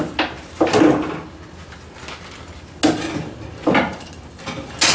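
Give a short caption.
Chicken wire clinking and rattling in irregular clicks as it is bent, twisted and worked by hand.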